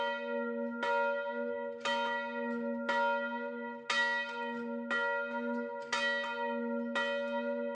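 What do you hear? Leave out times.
Large swinging church bell, cast in 1972, ringing steadily for the daily noon ringing.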